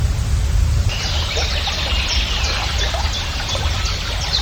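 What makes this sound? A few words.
birds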